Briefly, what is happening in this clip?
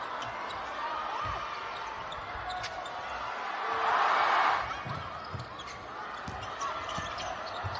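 Basketball game sound in an arena: a ball dribbling and knocking on the hardwood court throughout, under a constant murmur of the crowd.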